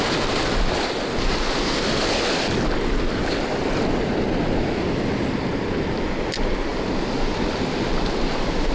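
Ocean surf washing and breaking around a wading angler, with wind buffeting the camera microphone and a strong low rumble throughout. A single short sharp click about six seconds in.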